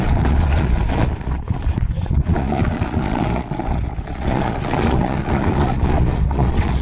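Woven plastic sacks full of mangoes rustling and scraping as they are handled and folded shut, over a steady low rumble.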